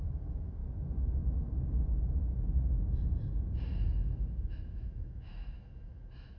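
A deep low rumble that slowly fades, with a run of short gasping breaths in the second half.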